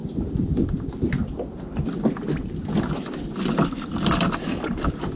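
Small boat at rest on the water: a steady low rumble with scattered small knocks and taps of gear being handled on the bait board, the two sharpest about three and a half and four seconds in.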